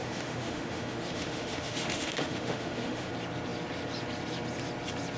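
Cloth wiping over a metal hard drive water block, giving a few soft scrapes about one and a half to two and a half seconds in, over a steady electrical hum.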